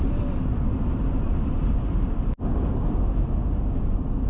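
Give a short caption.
Steady road and engine noise inside a moving vehicle's cabin at highway speed.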